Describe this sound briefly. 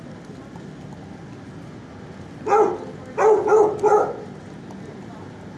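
A dog barking in repeated bursts of a few short barks.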